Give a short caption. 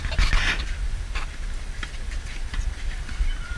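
Tennis balls being struck in a rally.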